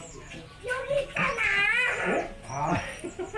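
A person's voice, soft at first, then a high, wavering vocal sound about one and a half seconds in and a short falling one later.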